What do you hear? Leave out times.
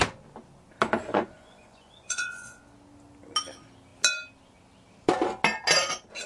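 A metal spoon clinking and scraping against glass bowls as butter-moistened Oreo crumbs are scooped from a small glass bowl into a larger one and stirred. About a dozen separate clinks, a few with a brief glassy ring.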